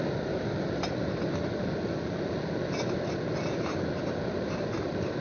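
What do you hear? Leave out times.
Backpacking stove on a gas canister: a faint hiss of gas and two sharp clicks.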